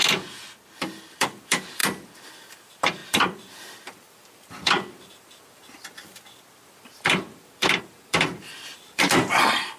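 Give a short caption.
Hand ratchet wrench clicking in short quick runs, with metal clinks, as the rear bumper's mounting bolts are run in on a 2003 Toyota Tacoma.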